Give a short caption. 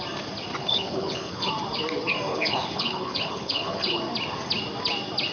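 Outdoor wildlife ambience: a steady high insect-like drone.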